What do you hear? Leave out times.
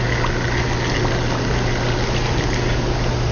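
Steady rushing of water released through the dam's open floodgates.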